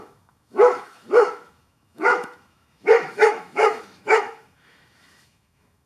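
A dog barking, about eight sharp barks over the first four and a half seconds, some singly and some in quick runs of two or three, then it stops.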